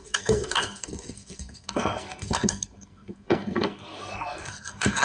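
Light clinks and knocks of a metal lid being handled and set back onto a cylindrical perfume gift tin, about a dozen sharp taps spread over several seconds.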